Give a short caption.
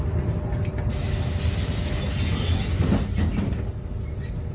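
Cabin noise inside a moving LiAZ 5292 city bus: the steady drone of its MAN E0836 compressed-natural-gas engine and road rumble.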